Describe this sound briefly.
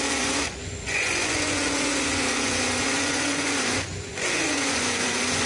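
Bauer cordless drill boring down through a steel base plate's anchor hole into a concrete floor. It runs in three long bursts with short pauses between them, and its motor pitch sags under load and recovers within each burst.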